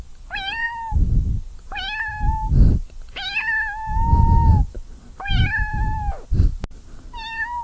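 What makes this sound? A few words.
cat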